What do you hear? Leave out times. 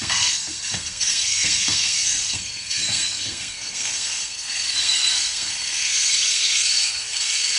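Freight train's covered hopper cars rolling past.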